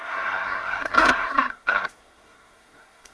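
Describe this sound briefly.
A Johnson Messenger vacuum-tube CB radio's speaker hisses with receiver noise while its channel selector is clicked through its crystal positions. The hiss cuts out and comes back several times, with sharp switch clicks along the way, and no station can be heard.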